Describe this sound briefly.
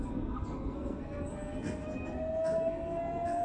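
Alstom Citadis 302 tram running, heard from the driver's cab.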